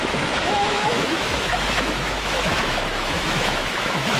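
Steady rushing of river water, an even noise with no rhythm.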